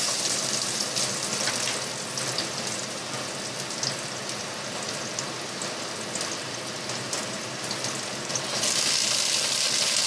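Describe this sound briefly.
Mushrooms and garlic sizzling in hot oil in a pan, stirred with a wooden spatula, with a few light scrapes and taps.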